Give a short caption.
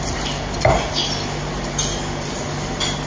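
Steel cleaver knocking on a wooden cutting board at irregular intervals as herbs are chopped and chillies are sliced, a few strokes much louder than the rest, with softer taps and scrapes of the blade between them.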